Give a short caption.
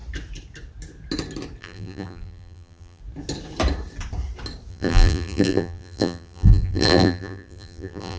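A paintbrush clinking and tapping against a hard paint cup as it is dipped, in scattered light knocks with a short ring.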